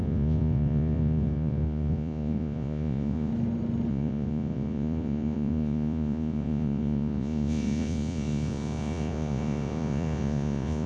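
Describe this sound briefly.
Scania Citywide articulated natural-gas bus heard from inside the cabin on the move: a steady engine drone under road noise.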